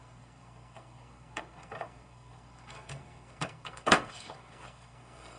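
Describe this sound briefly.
A scattering of sharp clicks and knocks as RAM modules are pushed into the memory slots of a beige Power Mac G3 motherboard.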